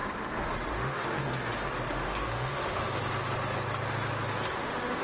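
Ford Mustang's engine and road noise heard from inside the cabin while driving, the engine note shifting up and down a few times as the car pulls away and cruises.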